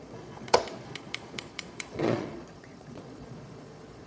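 One sharp knock, then a quick run of about five short clicks over the next second, and a brief low sound just after two seconds in.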